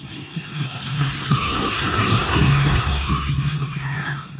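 A motor vehicle passing on the road, its engine and tyre noise growing louder from about a second in, then fading away.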